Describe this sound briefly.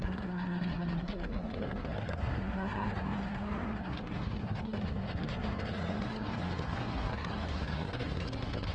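Honda K24 inline-four engine of an Exocet running hard at high revs, its pitch climbing and holding.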